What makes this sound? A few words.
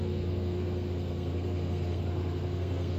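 car exhaust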